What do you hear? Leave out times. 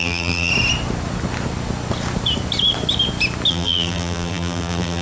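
A bird calling in high whistled notes.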